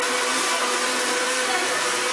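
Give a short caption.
Countertop blender running at high speed, crushing ice cubes into a chocolate shake.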